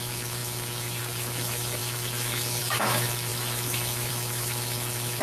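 Steady low electrical hum under a faint hiss, with two short sharp knocks, one about two and a half seconds in and one just before the end.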